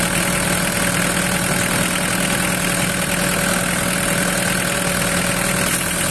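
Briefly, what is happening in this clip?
Mitsubishi 4M40 four-cylinder turbo-diesel engine idling steadily while flush water circulates through its cooling system.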